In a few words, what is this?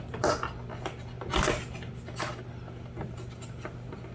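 model plane parts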